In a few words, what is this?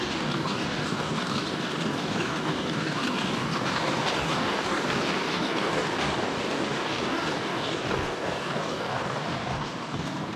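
stream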